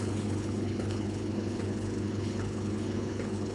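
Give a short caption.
Body sculpting machine's vacuum rotating handpiece running on the skin, its motor and suction pump giving a steady, even hum.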